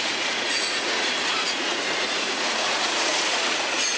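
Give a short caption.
Freight train cars rolling past: the steady noise of steel wheels on rail.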